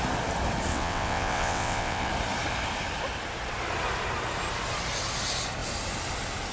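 A small fishing boat's engine running steadily as the boat sits in the shallows: a low rumble under a hiss of churning water and wind. A rush of sharper hiss comes in about four and a half to five and a half seconds in.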